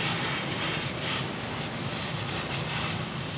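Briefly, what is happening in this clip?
Gas welding torch flame burning with a steady hissing rush.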